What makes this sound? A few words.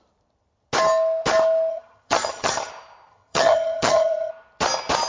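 pistol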